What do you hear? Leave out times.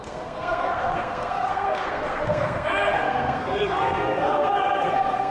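Wheelchair basketball game sounds on a hardwood court: the ball bouncing while players call out to each other.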